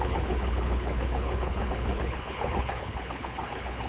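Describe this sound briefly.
Heavy diesel construction machinery running at work.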